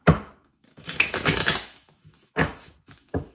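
A deck of tarot cards shuffled by hand: sharp taps and knocks of the cards, with a quick flurry of flicking cards about half a second in that lasts most of a second.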